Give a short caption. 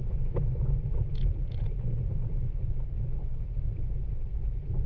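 Toyota Land Cruiser 80 series driving on a dirt trail.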